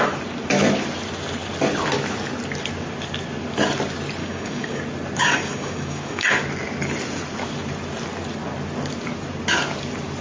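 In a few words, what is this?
spatula on pan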